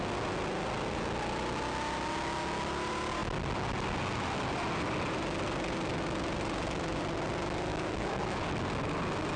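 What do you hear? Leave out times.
Go-kart engine heard from onboard the kart at race speed, its pitch climbing under throttle and falling off when the throttle is lifted for the corners.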